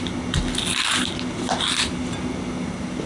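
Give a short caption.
Silicone spatula stirring softened butter and granulated sugar in a glass bowl.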